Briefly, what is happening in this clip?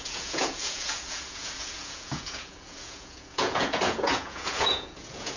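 Knocks, clicks and light rattling of a refrigerator door and of vegetables being taken out of it, in two bursts.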